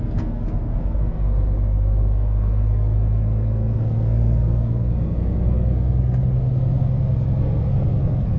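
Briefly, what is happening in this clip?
Scania P410 truck's diesel engine running under way, a steady low hum whose pitch steps up and down several times as engine speed changes.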